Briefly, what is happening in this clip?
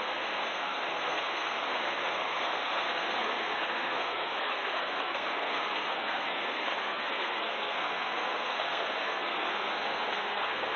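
Steady rain falling, a continuous even hiss that grows gradually louder.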